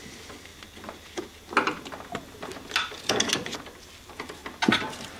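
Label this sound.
radiator hose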